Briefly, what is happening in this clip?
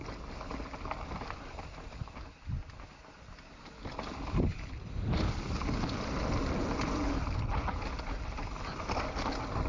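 Mountain bike descending a dirt trail: tyres and bike rumbling over the rough ground while wind buffets the camera's microphone, with a few brief dips in the noise.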